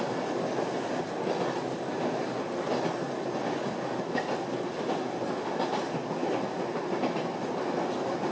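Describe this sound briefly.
Yoro Railway electric train running along the line, heard from inside the rear cab: a steady rumble of wheels on rail.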